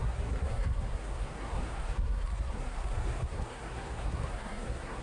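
Shallow river rapids rushing steadily over rocks, with wind buffeting the microphone in a low, fluttering rumble.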